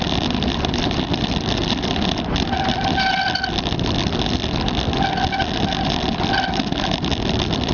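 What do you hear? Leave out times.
Mountain bike riding fast down a rocky singletrack: steady wind rush over the camera microphone, with tyres and bike rattling over loose stones. There are several short, high brake squeals.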